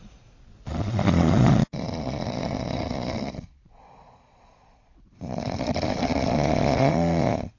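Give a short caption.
Sleeping dogs snoring.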